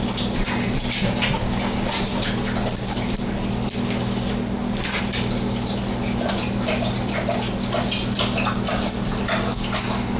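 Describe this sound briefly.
Irregular light clicks and taps from dogs on a hard kitchen floor and at their bowls, over a steady low hum.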